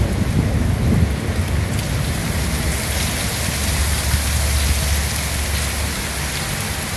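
Heavy rain pouring onto open water and wet paving, a steady hiss that grows brighter a few seconds in, with a low rumble underneath.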